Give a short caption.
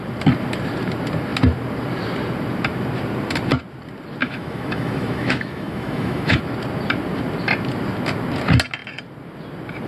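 Irregular metal clicks and knocks of a tire iron against a steel wheel rim as a tire bead is worked onto the rim by hand.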